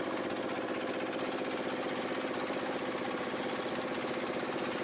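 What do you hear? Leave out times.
Small boat's engine running steadily under way, with water rushing and splashing along the hull.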